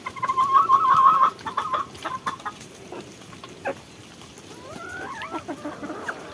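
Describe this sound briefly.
Chickens clucking and calling in several bursts.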